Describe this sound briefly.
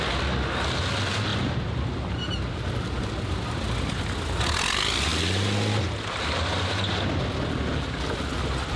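Brutus BMW's 46-litre V12 aircraft engine running loud.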